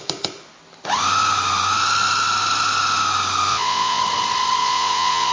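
A few quick clicks, then an electric food chopper's motor starts up with a rising whine and runs steadily at speed, churning meatball paste with tapioca flour; its pitch steps down a little about two-thirds of the way through.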